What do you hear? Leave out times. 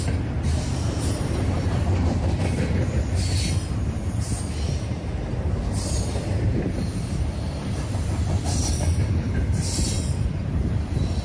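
Norfolk Southern double-stack intermodal freight train rolling past: a steady low rumble of well cars on the rails.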